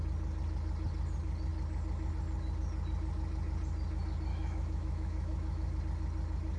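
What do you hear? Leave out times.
A narrowboat's inboard engine running steadily under way, with a low, even pulsing note that does not change.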